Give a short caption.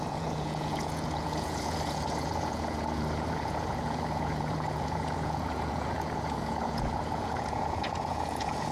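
Battered cod pieces frying in a deep-fat fryer: the hot oil bubbles and sizzles steadily, getting a little louder as more pieces go in.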